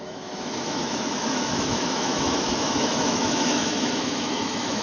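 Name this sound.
air blower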